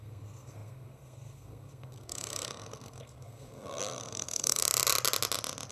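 Pen nib scratching across paper in two strokes, a short one about one and a half seconds in and a longer, scratchier one from about three and a half seconds in until near the end, over a faint steady low hum.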